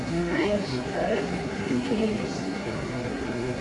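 Indistinct voice, a few short murmured sounds, over a steady background hum.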